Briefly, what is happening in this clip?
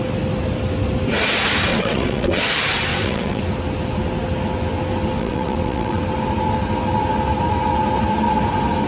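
Inside a Kobe Municipal Subway 1000-series car standing still: a steady hum with a faint held tone.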